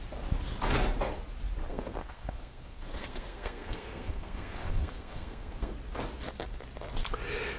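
Scattered light clicks and knocks of objects being handled, with a louder cluster of knocks about four to five seconds in.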